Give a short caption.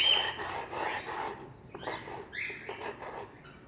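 A clove rubbed back and forth on a wet sharpening stone in a bowl of water, ground down into the water.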